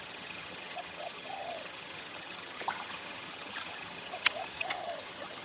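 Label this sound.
insects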